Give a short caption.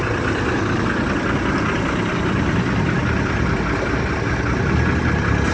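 Diesel engine of a Stagecoach tri-axle coach running as the coach pulls away past the camera and drives off, over steady road-traffic noise.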